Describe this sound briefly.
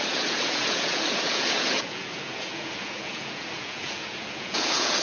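Rushing water of a stream tumbling over a waterfall: a steady full hiss that jumps abruptly louder and softer several times as the shots change.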